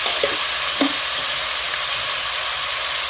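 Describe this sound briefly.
Chopped onion and ginger-garlic paste sizzling in hot oil with whole spices in a metal pan. A wooden spatula stirs and knocks against the pan a few times.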